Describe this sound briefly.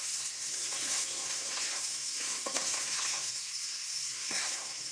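Chopped onions sizzling steadily in hot oil in a metal kadai. A metal spatula scrapes and knocks against the pan now and then as the onions are stirred.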